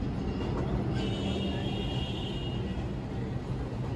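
R142 subway train running through the station: a steady loud rumble with a high-pitched whine that comes and goes.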